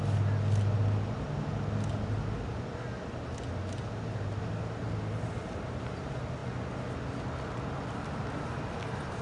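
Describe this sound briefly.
A motor vehicle running close by.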